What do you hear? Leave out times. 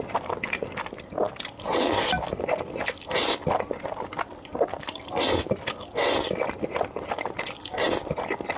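Close-miked eating sounds of sauce-coated noodles: repeated wet slurps and chewing in irregular bursts.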